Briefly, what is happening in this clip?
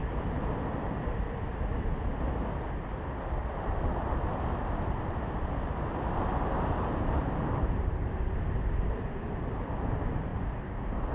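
Loud, steady wind rushing over the microphone of a GoPro carried on a tandem paraglider in flight.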